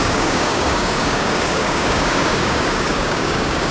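Small waves breaking and washing up a shallow sandy shore: a steady, even hiss of surf.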